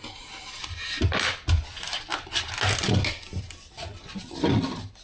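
RC model parts being unpacked: plastic packaging pulled open and foam and plastic pieces handled, with rustling, scraping and a few sharp clicks and knocks, the sharpest near the end.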